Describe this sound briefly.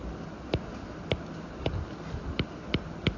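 A stylus tip tapping and clicking on an iPad's glass screen as brackets and plus signs are handwritten.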